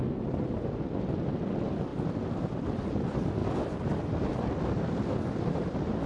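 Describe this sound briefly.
Wind rushing over the microphone on a fast downhill sled ride, mixed with the hiss and rumble of the sled's runners on packed snow. The noise is loud and steady throughout.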